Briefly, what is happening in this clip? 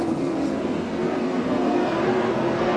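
A pack of winged sprint cars' V8 engines running hard and passing in a loud, rising and falling wall of sound.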